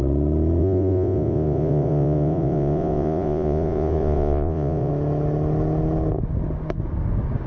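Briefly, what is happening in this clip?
Mini Countryman John Cooper Works turbocharged four-cylinder heard at the tailpipe.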